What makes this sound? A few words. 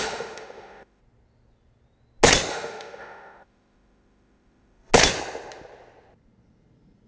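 rifle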